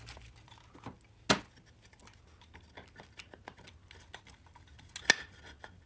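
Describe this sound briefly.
Steel gears and shafts being handled and fitted into an aluminium engine crankcase: scattered sharp metal clicks and knocks against the case, with quieter handling noise between them.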